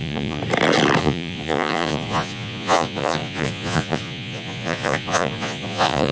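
Hobby knife slitting the packing tape on a cardboard box in several short zipping strokes, followed by quicker scrapes and taps as the box is handled and turned on a hard surface.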